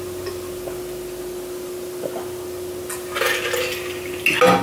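A metal water bottle being handled and capped: a short rustle, then a sharp clink with a brief metallic ring nearly four and a half seconds in.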